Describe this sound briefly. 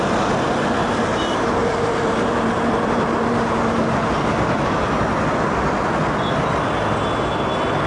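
Steady, loud drone of an ATR 72 turboprop airliner's engines and propellers as it climbs out after takeoff.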